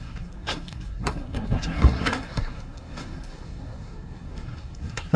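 A door being opened and walked through: several short clicks and knocks, most of them in the first half, over a low rumble of footsteps and handheld-camera handling.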